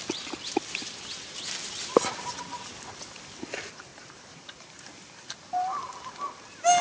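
Long-tailed macaque giving short calls: two brief squeaks a little under six seconds in, then a louder, arched call near the end. Faint scattered clicks come early on.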